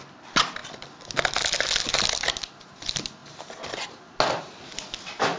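A cardboard trading-card hobby box is torn open and handled, and its foil card packs crinkle as they are tipped out onto the mat. It comes as a series of sharp crackles and rustles, the densest patch about one and a half seconds in.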